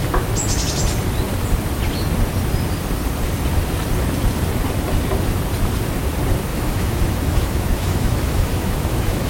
Soundscapes > Nature
20250910 15h00 Gergueil North water spot (Q4)
Subject : Ambience recording from a water source in a northern field at Gergueil. Date YMD : 2025 September 10 starting 15h00 Location : Gergueil 21410 Bourgogne-Franche-Comte Côte-d'Or France Hardware : Zoom H2n XY mode. Weather : Processing : Trimmed and normalised in Audacity.
21410, afternoon, Bourgogne, Bourgogne-Franche-Comte, Cote-dOr, country-side, field, France, garden, Gergueil, H2n, pond, rural, XY, Zoom